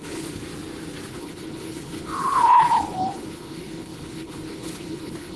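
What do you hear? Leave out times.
Soft pastel worked on paper.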